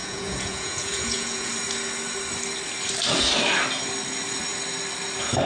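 Bathroom sink faucet running, with a louder splash about halfway through as water is scooped onto a face. The flow cuts off near the end with a short knock.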